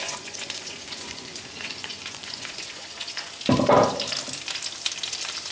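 Salmon and halved cherry tomatoes frying in olive oil in a frying pan, a steady sizzle. A loud knock or clatter cuts in about three and a half seconds in.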